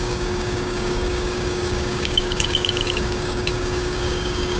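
Drill press running with a steady hum as a twist drill bores a hole through a thin metal enclosure. A quick run of ticks comes about two seconds in, and a faint high whine joins near the end.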